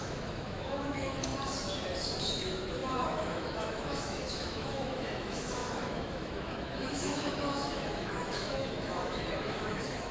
Flight Forum, Eindhoven, Nederland - Eindhoven Airport
Waiting in the boarding area.
Binaural recording.
21 August 2015, 12:45